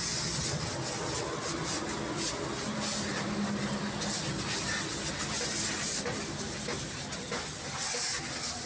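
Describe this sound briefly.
Hissing water spray over a steady low motor hum, like a pressure washer running.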